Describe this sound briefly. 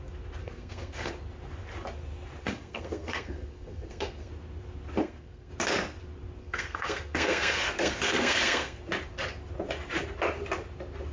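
Handling noise from a black rubber strip being cut, bent and fitted around the base of a floor-cleaning machine: scattered clicks and knocks.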